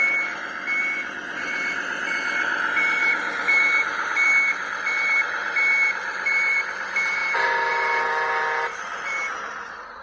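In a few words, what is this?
RC truck sound module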